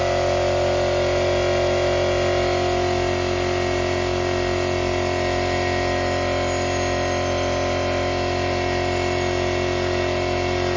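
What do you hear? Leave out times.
A machine running steadily with a constant hum.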